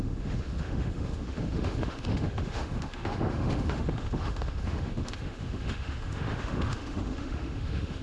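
Mountain bike descending a rocky dirt singletrack: wind buffeting the microphone over the rumble of the tyres on dirt, with the bike clattering over rocks and bumps throughout.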